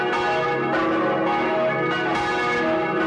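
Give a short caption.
Several large swinging bronze church bells ringing together in full peal, heard close up inside the bell chamber.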